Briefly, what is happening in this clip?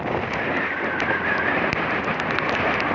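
Wind buffeting the microphone on a moving motor scooter, mixed with the scooter running and tyre noise on the wet road.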